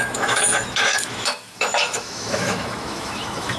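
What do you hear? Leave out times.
Metal clinking and rattling as a Swagman bike carrier's steel hitch bar and fittings are worked into a trailer's receiver.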